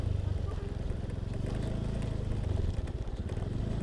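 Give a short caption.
Small motor scooter engine running at low speed, a steady low hum that swells slightly a few times, with small clicks and knocks from riding over a rough gravel track.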